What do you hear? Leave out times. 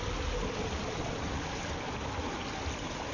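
Water rushing down an enclosed tube water slide as a rider slides through it feet-first: a loud, steady rushing wash of flowing water.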